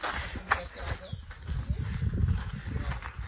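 Footsteps crunching on a dirt and gravel trail, with irregular steps and a low rumble underneath.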